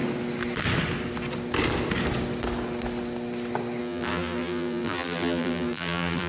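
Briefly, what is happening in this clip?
Basketball bouncing on a hardwood gym floor: sharp, irregularly spaced bounces, each with a short echo off the hall, over a steady low hum.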